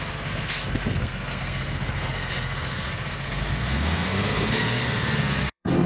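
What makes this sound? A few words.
truck engine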